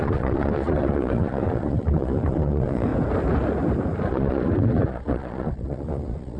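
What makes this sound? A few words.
wind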